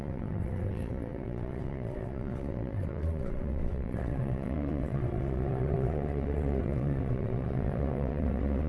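Cummins ISL 8.9-litre diesel engine and six-speed Allison automatic of a Bonluck Citystar bus, heard from inside the passenger cabin while driving: a steady drone that turns deeper and a little louder about three and a half seconds in as the bus pulls. A whine rises and then drops near the middle.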